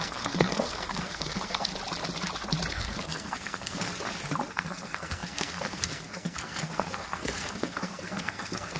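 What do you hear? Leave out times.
Water pouring from a pipe outlet into a garden pond, a steady splashing trickle, with light scraping and rustling of a rake in leaves and grass.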